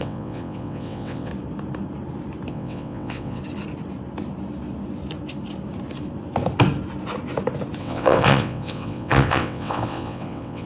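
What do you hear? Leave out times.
Cardboard packaging of an Apple Watch box being handled and set down on a desk.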